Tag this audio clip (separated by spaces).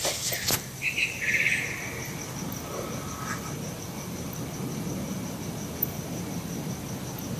ambiance ambience ambient ambiente atmosphere city cuarentena cuarentine field-recording nature night noche silencio silent soundscape